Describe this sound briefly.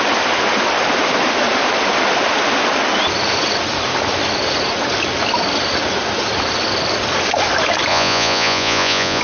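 Steady rush of flowing river water.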